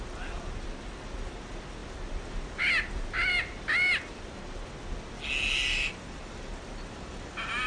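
Macaw calling: three short rising-and-falling squawks about two and a half seconds in, then a longer harsh screech about five and a half seconds in, and another starting near the end, over a steady low background noise.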